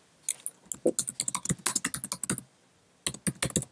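Typing on a computer keyboard: a single click at the start, a run of quick keystrokes lasting about two seconds, a short pause, then another run of keystrokes near the end.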